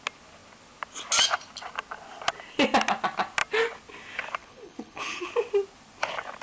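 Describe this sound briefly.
Small dog playing with a person's hand: scattered snuffles and a few short grunting noises, mixed with rustling and clicks from handling close to the microphone.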